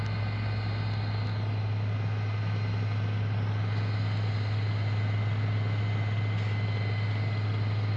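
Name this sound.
wheel loader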